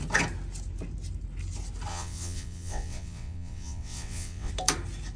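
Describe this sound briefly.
A plastic wiring-harness connector being handled and unplugged: a few sharp clicks and rattles.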